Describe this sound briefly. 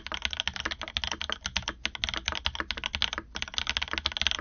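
Steady fast typing on a gasket-mounted Gemini TKL mechanical keyboard with lubed KTT Strawberry linear switches, an aluminium plate, a polycarbonate case and GMK keycaps: a dense run of key clacks with a few brief pauses.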